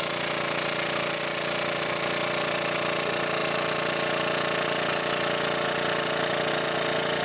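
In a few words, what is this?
water pump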